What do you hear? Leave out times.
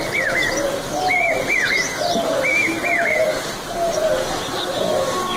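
Birds chirping.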